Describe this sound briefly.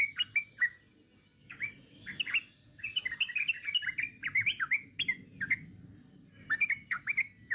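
Yellow-vented bulbul (trucukan) singing.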